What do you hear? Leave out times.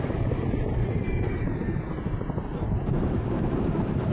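Low rolling rumble and wind noise from riding an electric skateboard over paving.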